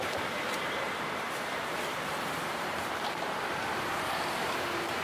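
Steady street traffic noise, an even rushing hiss, with a few faint light clicks from the stall.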